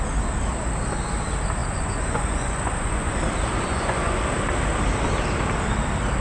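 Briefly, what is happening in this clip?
A steady high-pitched insect chorus trilling without a break, over a low hum of distant city traffic.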